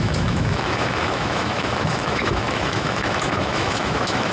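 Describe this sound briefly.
Light rain pattering on a boat's canvas canopy, with scattered drop ticks.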